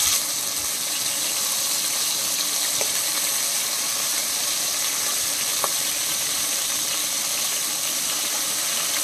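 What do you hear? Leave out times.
Oysters coated in a chilli, turmeric and cornflour masala shallow-frying in hot oil in a steel pot: a steady sizzle, with a few faint clicks of a steel spoon against the pot.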